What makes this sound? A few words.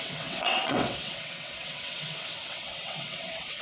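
water tap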